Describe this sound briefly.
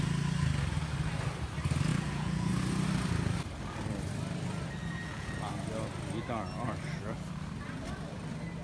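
Busy market ambience.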